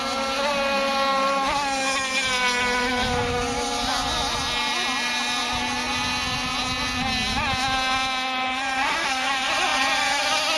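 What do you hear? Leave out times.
Radio-controlled model speedboat running flat out on the water, a continuous buzzing engine note that wavers up and down in pitch as the boat laps.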